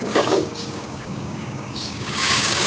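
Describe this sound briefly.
A wooden spoon scrapes and knocks against a nonstick pot as rice and lentils are stirred.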